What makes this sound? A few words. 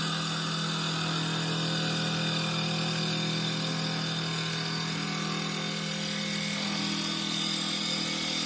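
wood lathe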